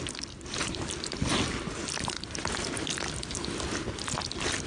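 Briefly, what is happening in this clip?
Rubber boot working in deep, sticky mud: wet squelching with many irregular sharp pops and crackles as the mud shifts and sucks around the boot.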